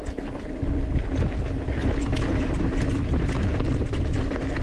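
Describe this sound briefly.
Mountain bike riding down a dry dirt singletrack: wind rushing over the microphone and tyres crunching over dirt and rocks, with scattered clicks and rattles from the bike.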